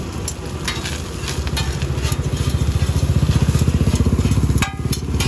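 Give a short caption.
Fried rice sizzling in a wok, stirred with a metal spatula that scrapes and clanks against the pan every so often.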